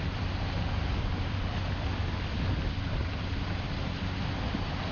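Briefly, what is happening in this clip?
A boat's motor running steadily, a constant low hum with a steady tone above it, under an even hiss.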